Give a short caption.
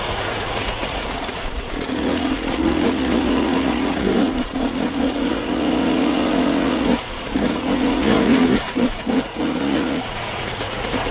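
Dirt bike engine running under load on a trail ride, its pitch repeatedly dropping as the throttle is rolled off and climbing again as it is opened.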